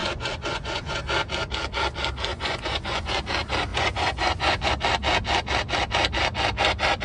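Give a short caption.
Handheld spirit box sweeping rapidly through radio stations: a fast, even chopping of static that runs on without a break. No voice comes through the sweep; to the listeners it is "pretty quiet".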